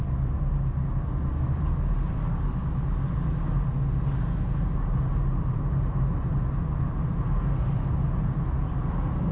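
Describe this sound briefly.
Steady low rumble of tyre and engine noise heard inside a car's cabin as it drives along a city road.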